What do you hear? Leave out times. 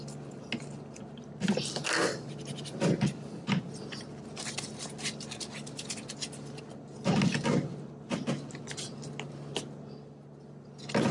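Workbench handling noise as a CV axle and its boot clamp are worked by hand: scattered metal clicks, knocks and light rattles of parts and tools on a stainless steel bench.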